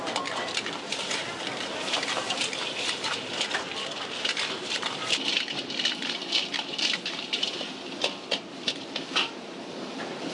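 Sauce sizzling and bubbling in a hot wok while a metal spatula stirs and tosses sea snails in their shells. A run of sharp clicks and scrapes starts about one and a half seconds in and stops about nine and a half seconds in, leaving the steady sizzle.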